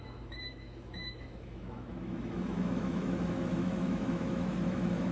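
Air fryer control panel beeping three times, about half a second apart, as it is set. About one and a half seconds in, the air fryer's fan starts up and runs steadily, louder than the beeps, as cooking begins.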